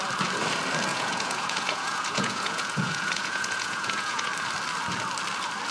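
A burning house crackling, with a siren wailing over it; the siren's pitch slides down a little past the middle.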